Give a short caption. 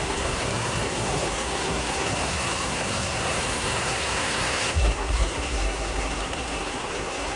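Heavy rain falling steadily as a loud, even rushing hiss.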